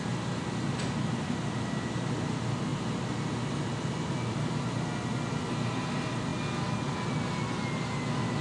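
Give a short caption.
Fire trucks' diesel engines running on scene with a steady loud low rumble.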